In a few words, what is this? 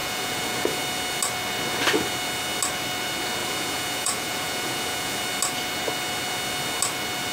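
fire alarm strobe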